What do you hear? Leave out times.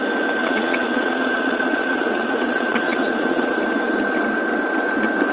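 Model train rolling along the track, heard from on board: a steady hum and rumble with one constant high whine, and scattered light clicks.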